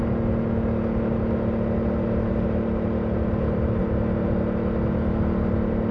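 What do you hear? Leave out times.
BMW F 900 XR's 895 cc parallel-twin engine running through its stock exhaust, heard from the rider's seat on the move.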